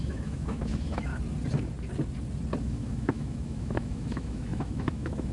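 Handheld heat gun running steadily while a dented plastic car bumper is warmed and pushed back into shape, with scattered light clicks and taps through the steady noise.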